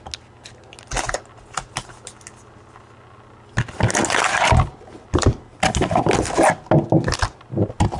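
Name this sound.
card packs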